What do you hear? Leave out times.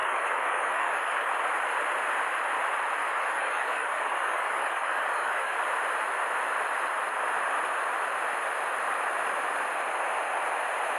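Shallow river water rushing steadily over boulders in a riffle, close by: an even hiss of moving water with no break or change.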